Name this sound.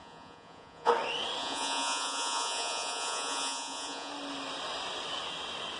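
power tool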